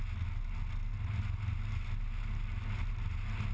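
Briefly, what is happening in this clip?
Mitsubishi Lancer Evolution IX's turbocharged four-cylinder engine and exhaust droning steadily while cruising, heard from inside the cabin along with tyre and road noise.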